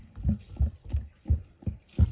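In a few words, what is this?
batter mixing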